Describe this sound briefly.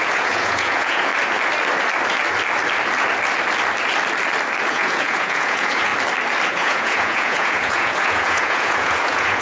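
Audience applauding steadily.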